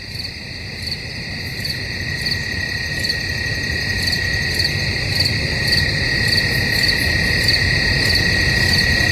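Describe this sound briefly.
Rainforest night chorus.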